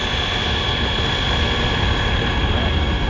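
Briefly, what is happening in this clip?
Four electric ducted fans of a radio-controlled Airbus A380 model whining at a steady high pitch during the takeoff roll, after spooling up, with a low rumble underneath.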